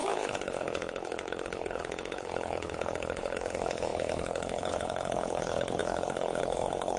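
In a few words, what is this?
chainsaw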